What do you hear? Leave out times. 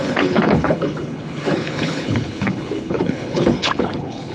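Irregular knocks and bumps of gear and feet on a small fishing boat's deck.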